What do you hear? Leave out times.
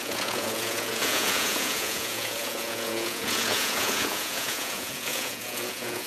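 Shark upright vacuum running and sucking up small hard debris such as bottle caps and beads off cardboard, the pieces rattling and clattering up the nozzle over the steady motor hum.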